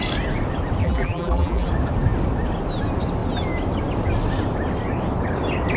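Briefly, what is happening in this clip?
Outdoor background noise, steady throughout, with small birds chirping many short, quick notes.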